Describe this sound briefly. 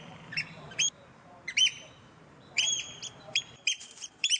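A pair of Eurasian oystercatchers calling loudly and continuously.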